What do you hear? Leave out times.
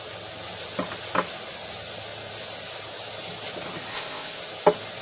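Irregular light clicks and knocks of hand tools and wood being worked and handled at a workbench, over a steady background hiss.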